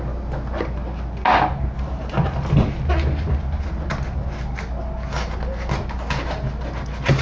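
Hands handling a trading-card box and its cards on a glass counter: a sharp knock about a second in, a smaller knock a second or so later, then scattered soft clicks, taps and rustles as the lid comes off and the cards are handled.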